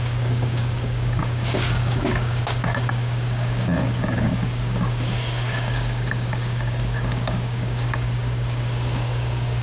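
Scattered light clicks and taps of hands handling cloth dolls and small objects on a craft cutting mat, most in the first half, over a steady low hum.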